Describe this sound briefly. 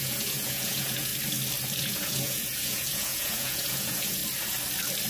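Kitchen tap running into a stainless steel sink, the water splashing over gloved hands being rinsed.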